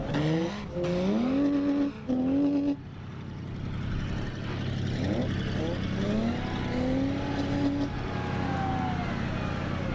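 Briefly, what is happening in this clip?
Mud-bog truck engine revving hard, its pitch swinging up and down again and again as it is driven through the mud pit.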